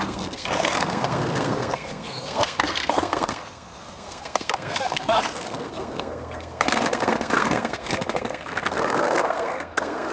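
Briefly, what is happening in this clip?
Skateboards rolling on asphalt and concrete paving, with repeated sharp clacks of tails popping and boards landing.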